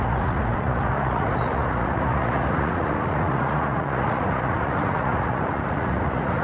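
Steady rushing jet noise of a Boeing 777's GE90 turbofan engines on final approach with the landing gear down, even in level without rising or falling.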